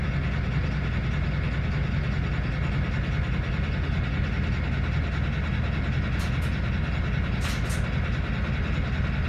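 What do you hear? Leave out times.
Steady low rumble of a moving vehicle.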